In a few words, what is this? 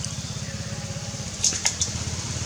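vehicle engine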